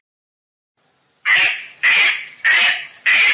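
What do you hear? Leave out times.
A duck quacking in three rapid bouts of about eight loud quacks each.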